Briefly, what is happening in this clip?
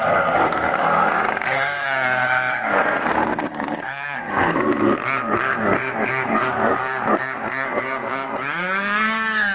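Magnum 57 RC boat's motor running hard on the water, its pitch rising and falling over and over as the throttle is worked through turns and passes.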